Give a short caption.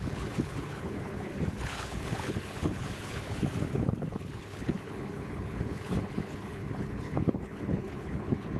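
Wind buffeting the microphone over a boat's steady hum, with water sloshing and splashing at the hull where a hooked bluefin tuna lies at the surface. A few brief louder gusts or splashes break the steady noise.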